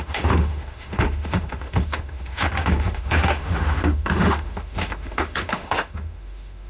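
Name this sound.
hand tools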